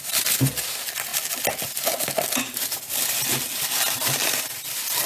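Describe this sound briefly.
Clear plastic wrapping being torn and crumpled by hand as it is pulled off a large turbocharger: a continuous crinkling with many sharp crackles.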